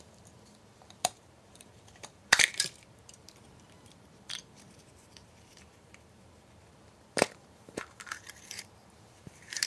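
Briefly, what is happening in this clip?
Thin chocolate shell of a chocolate surprise egg snapping and cracking as it is broken apart by hand.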